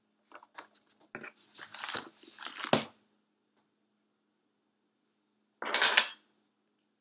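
Handling noise from a smartphone in a plastic case being picked up and turned in the hands: a run of clicks and rubbing for about three seconds, ending in a sharp click. A short rustle follows about six seconds in.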